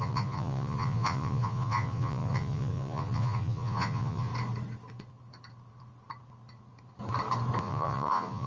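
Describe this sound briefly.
Clicks, knocks and rattles of small hard objects such as beads and tools being handled and put away while a beading work area is tidied.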